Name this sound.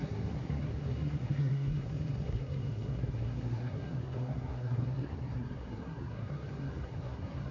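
car engine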